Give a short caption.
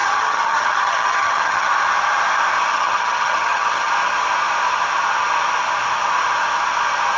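Air compressor sound sample of an SBB Re 460 electric locomotive, played by the model's Zimo sound decoder through its small loudspeaker.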